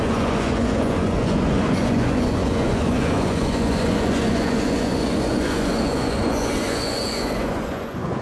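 Double-stack intermodal well cars rolling past close by: steady rumble and grinding of steel wheels on rail, with wheel squeal on the curve that grows sharper partway through.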